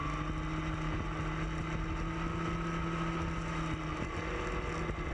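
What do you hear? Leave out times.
Sport motorcycle engine running at steady cruising revs under a constant rush of wind noise.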